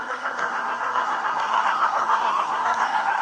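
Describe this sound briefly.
Sound-fitted Hornby Crosti 9F model steam locomotive running with its DCC sound decoder playing steam exhaust beats through its on-board speaker.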